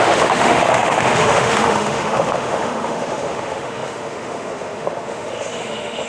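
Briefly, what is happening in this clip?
A pickup truck drives past close by on a gravel road, its tyres crunching and popping the loose gravel.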